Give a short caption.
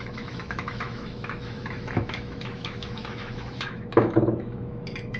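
Clinks and knocks of hard objects with water sounds during hydro dipping of a rifle stock.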